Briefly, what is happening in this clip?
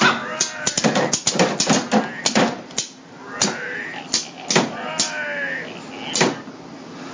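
Pneumatic groundbreaker zombie prop running a relay-switched sequence: a rapid, irregular clatter of air valves and cylinders, with its air pressure turned well down.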